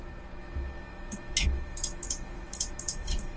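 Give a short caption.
Computer mouse buttons and keyboard keys clicking: a scattered, irregular run of light, short clicks.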